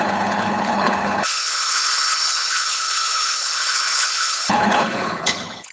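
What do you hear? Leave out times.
Drill press motor running as its twist bit bores into a pine block.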